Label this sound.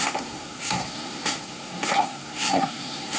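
potter's wheel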